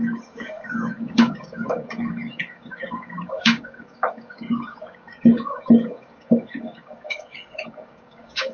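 Wooden rolling pin rolling out dough on a wooden board: faint, irregular light knocks and clicks as the pin rocks and taps against the board, with a few sharper taps.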